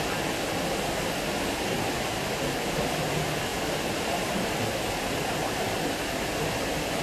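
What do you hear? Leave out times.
Water pouring steadily over a small weir and splashing into the pool below: a constant, even rush.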